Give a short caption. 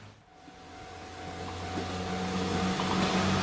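JR Shikoku 2700 series diesel multiple unit accelerating away from a station, its diesel engines droning deeply and steadily under power.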